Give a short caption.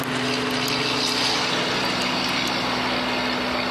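Robinson R44 helicopter passing overhead.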